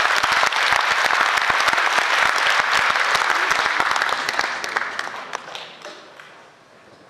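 Audience clapping in a concert hall, dense and steady, then thinning out and dying away about five to six seconds in.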